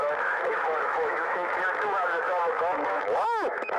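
A distant station's voice received over a President HR2510 radio on 27.025 MHz (CB channel 6), thin and noisy with the words unclear. Near the end a tone swoops up and back down.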